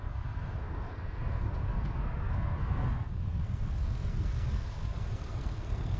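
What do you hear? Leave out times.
Wind buffeting the microphone of a cyclist riding into a headwind: a dense, steady low rumble.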